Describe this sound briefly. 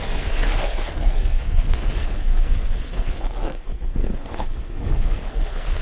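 Snowboard sliding and scraping over snow, with wind buffeting the camera microphone as a steady low rumble.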